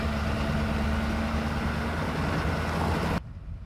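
Truck driving slowly along a dirt road, engine and tyre rumble heard from inside the cab with a steady low hum. About three and a half seconds in, the sound drops abruptly and turns quieter and duller.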